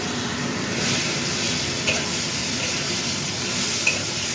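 Snow peas, carrot strips and fish balls sizzling and steaming in a hot wok with a little water in it: a steady hiss that grows stronger about a second in.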